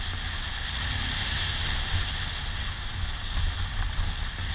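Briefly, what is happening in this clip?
Heavy wind buffeting on the camera microphone over the BMW R 1200 GS Adventure's boxer-twin engine running, as the bike rides along a dirt track. The rumble stays steady, while a higher rushing tone swells and fades with speed.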